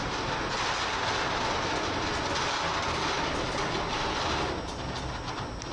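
A small wheeled cart being pushed across the floor, its wheels rumbling and the glass cruets and items on it rattling, in uneven surges that die away as it comes to rest at the end.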